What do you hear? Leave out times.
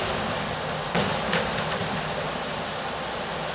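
Distant fireworks shells bursting.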